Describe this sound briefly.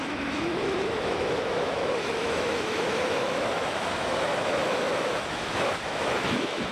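BMW G650GS motorcycle's single-cylinder engine running under heavy wind rush on the microphone while riding.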